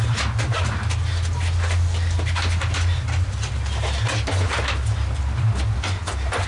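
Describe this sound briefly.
Razor blade cutting and trimming excess vinyl from a padded seat back, with the loose vinyl being pulled and handled: a run of irregular small clicks and crinkles over a steady low hum.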